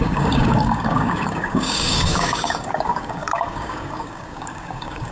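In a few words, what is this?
scuba regulator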